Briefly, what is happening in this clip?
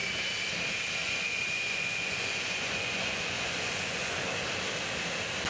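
Jet engine of a jet-powered drag-racing semi truck, whining at a steady high pitch.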